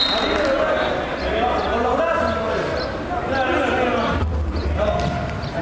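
Players calling and shouting to each other during an indoor five-a-side football game, with thuds of the ball being kicked.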